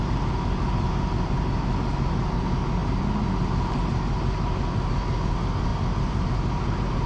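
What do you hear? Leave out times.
A diesel locomotive engine runs steadily: a low rumble with a thin steady whine above it.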